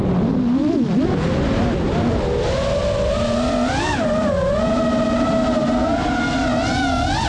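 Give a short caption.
FPV freestyle drone's brushless motors and propellers whining, the pitch rising and falling with throttle, over a constant low rush of air.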